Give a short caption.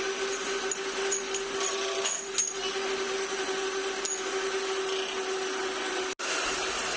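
A workshop machine's electric motor running with a steady hum, with scattered light metallic clinks of steel parts being handled.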